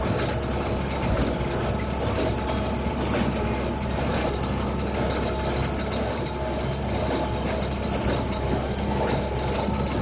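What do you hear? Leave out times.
A tractor engine running steadily under load while driving a New Holland small square baler through its PTO shaft, with the baler's knocks and rattles as it picks up and packs hay.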